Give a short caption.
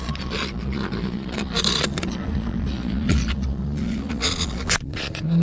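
Camera handling noise as the camera is moved about under the car: many short scrapes, rubs and knocks at irregular intervals, over a steady low hum.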